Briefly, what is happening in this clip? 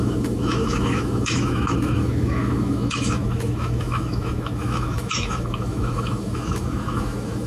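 Close-miked chewing of a crunchy hard-shell taco.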